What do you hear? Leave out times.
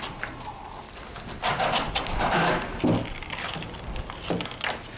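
Rubbing and scraping of hands pressing non-slip grip tape onto a plywood track-saw jig, in a few bouts of strokes, with several light knocks as the wooden jig is handled on the bench.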